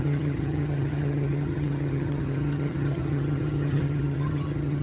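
Steady low drone of a train running, heard from inside the carriage, with a single thump about four seconds in.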